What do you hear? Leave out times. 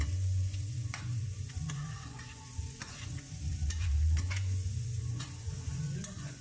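Chickpeas and diced bacon frying in a pan over high heat: a steady sizzle with frequent sharp pops and crackles, over a low hum that comes and goes.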